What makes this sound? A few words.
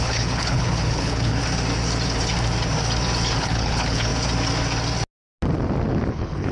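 tractor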